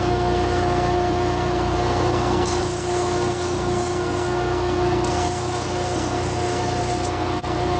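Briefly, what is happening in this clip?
An electric motor with a sanding drum on its shaft runs with a steady hum while a small piece of intarsia wood is pressed against the spinning drum in about five passes, each a rasping hiss of sanding as the piece is shaped.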